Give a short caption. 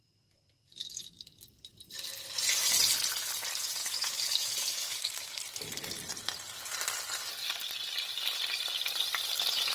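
Stuffed rolls of lamb flank sizzling as they fry in hot oil in a pan.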